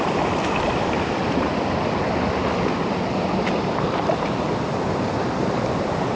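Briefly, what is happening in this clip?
Shallow, rocky stream rushing over stones in a steady, continuous rush of water.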